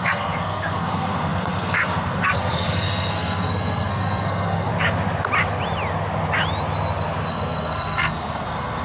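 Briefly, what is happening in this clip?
A shepherd's whistle giving commands to a working sheepdog.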